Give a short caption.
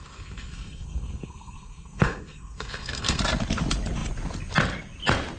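Pine offcuts being split into kindling with a hatchet blade.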